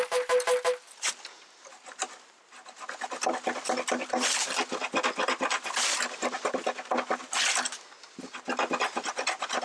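A small silcrete stone flake sawing back and forth across the fibres of a green giant bamboo culm: a rapid scratching rasp with a hollow ring from the stem. In the first second there are quick ringing taps, then a pause, and the sawing resumes, with a short break near the end.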